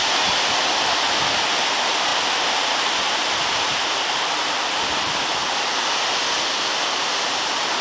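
Steady hiss of wind blowing across the open water and through the bankside grass, with no distinct events.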